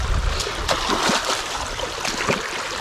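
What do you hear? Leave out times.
Creek water rushing and gurgling through a breach dug in a beaver dam as the backed-up pond drains.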